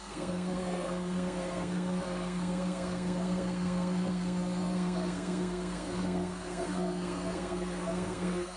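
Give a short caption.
CNC router milling a design into wood.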